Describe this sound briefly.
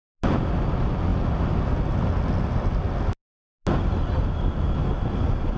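Motorcycle cruising at highway speed, engine and road noise mixed with wind rushing over the microphone.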